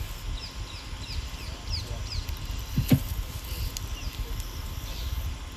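Outdoor ambience with a bird chirping a quick run of short falling notes, over a steady low rumble. A brief low voice sound about two and a half seconds in.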